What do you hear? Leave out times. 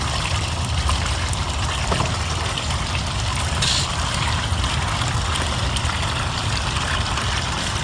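Steady trickle of running water, with a low rumble underneath and a few faint clicks.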